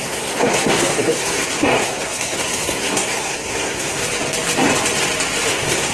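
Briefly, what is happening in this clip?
Stick (SMAW) electric arc welding a root pass: the arc crackles and sizzles steadily.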